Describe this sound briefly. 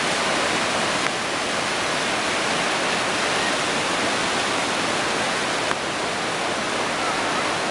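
Ocean surf breaking on a sandy beach.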